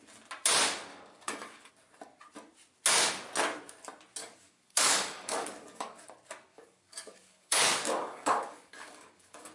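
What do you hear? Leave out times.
Hammer blows on a homemade hole punch made from a car engine valve, punching holes through 1 mm zinc sheet.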